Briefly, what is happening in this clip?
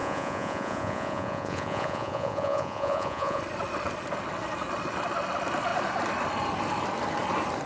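Sur-Ron X electric dirt bike under way: the motor's whine glides down in pitch as it slows.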